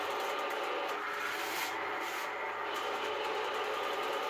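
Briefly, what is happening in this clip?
RIDGID K-60 sectional sewer machine running steadily, turning its 7/8-inch cable to clear a clogged areaway drain.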